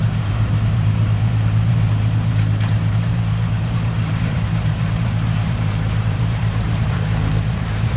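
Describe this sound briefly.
1955 Ferguson TO35 tractor's engine running steadily with a low hum, working a front-mounted snowblower auger through wet snow.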